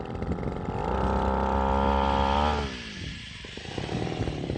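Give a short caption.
Backpack brush-cutter engine driving a toothed rice-cutting blade, running steadily.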